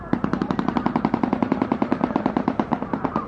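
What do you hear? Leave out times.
Shoebill bill-clattering.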